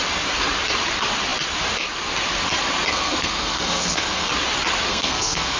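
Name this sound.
mouse and keyboard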